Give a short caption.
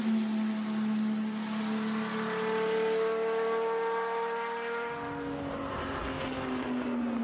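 Racing car engine at high revs, its pitch climbing and falling again and again as it runs through the gears and lifts off.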